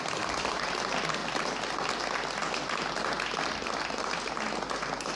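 Audience applauding, a dense run of many separate hand claps.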